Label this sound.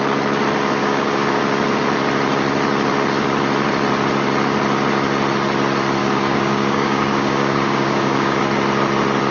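rotary hammer drill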